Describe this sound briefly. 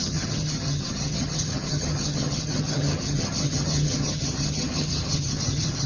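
Kitchen knife blade being ground on a sharpening stone in quick back-and-forth scraping strokes.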